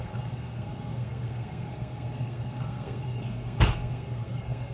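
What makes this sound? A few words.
machine hum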